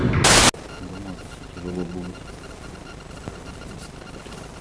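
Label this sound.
noise burst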